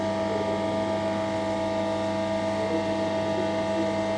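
Hydraulic pump unit of a Lancaster undercarriage test rig running steadily, a constant hum with a strong mid-pitched whine, as it drives the main undercarriage jacks that break and hold the geometric lock.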